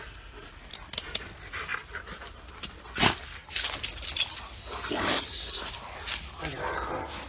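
Dog panting while moving about on leash over dirt and leaf litter. There are a few sharp clicks about a second in and a louder single knock about three seconds in.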